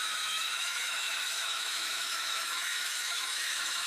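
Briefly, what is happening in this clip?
Handheld circular saw cutting a long run through a sheet of plywood on sawhorses.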